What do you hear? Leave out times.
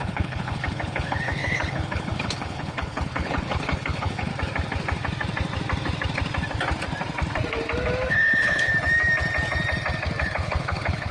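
Kubota two-wheel walking tractor's single-cylinder diesel engine running steadily with a fast, even knocking chug while the tractor is steered through grass on cage wheels.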